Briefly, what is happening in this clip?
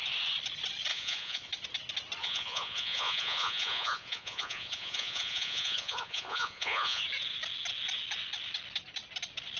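Cormorant chicks begging in the nest: a continuous high, rasping chatter full of rapid clicks.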